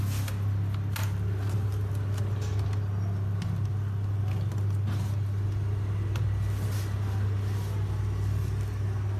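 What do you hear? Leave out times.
A steady low hum runs under a few sharp clicks and knocks from a Dell Latitude D620 laptop's plastic case and keyboard being handled.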